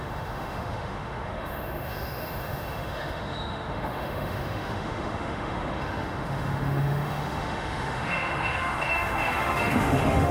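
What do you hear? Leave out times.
EMD SD38-3 diesel road switcher moving a cut of covered hoppers, its engine and rolling cars making a steady rumble.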